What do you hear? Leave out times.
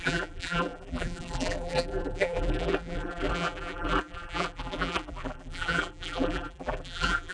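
A person biting and chewing frozen ice balls, close to clip-on microphones: a dense, unbroken run of sharp crunches.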